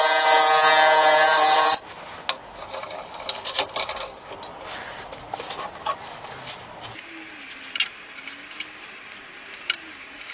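Small benchtop table saw running steadily as a pine board is fed through it. The saw cuts off abruptly about one and a half seconds in. Faint clicks and light taps of a board and hand tools being handled follow.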